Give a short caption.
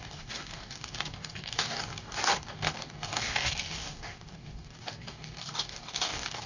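Foil trading-card pack wrappers crinkling and tearing as packs are ripped open, with the cards inside handled and stacked, in a steady run of short crackling bursts.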